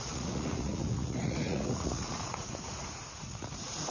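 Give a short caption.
Wind buffeting the camera microphone during a downhill ski run, with a steady hiss of skis sliding over the snow.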